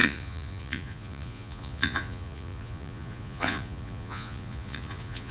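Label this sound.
fork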